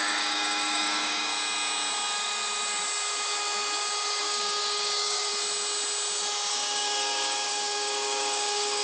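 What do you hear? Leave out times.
CNC router spindle running with a steady high whine as its bit cuts a star groove into a wooden board, over a continuous hiss of cutting.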